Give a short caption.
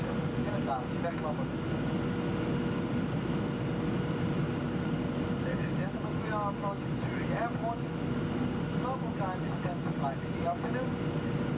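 Steady cabin noise of a Boeing 737-900 airliner in flight, heard from a window seat: the even drone of its CFM56 jet engines and the airflow over the fuselage, with a steady hum running through it.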